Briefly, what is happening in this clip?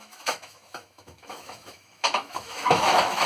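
Thin plastic wrapping rustling and crinkling in irregular bursts as it is handled and pulled off a boxed thickness planer, with a few sharp knocks.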